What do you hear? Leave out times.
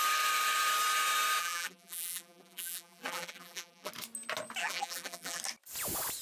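Cordless drill boring hinge holes into an oak board through a hinge jig.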